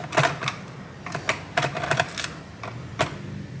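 Irregular light clicks and taps of a Phillips screwdriver and fingers on a laptop's plastic bottom cover as the first screws are worked on.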